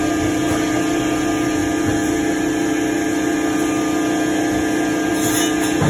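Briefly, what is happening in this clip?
Steady machine hum at a fixed pitch.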